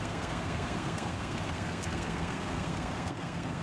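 1954 Ford NAA tractor's four-cylinder gasoline engine running steadily as the tractor drives slowly past.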